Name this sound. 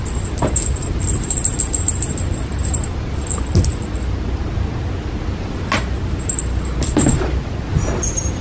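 cat toy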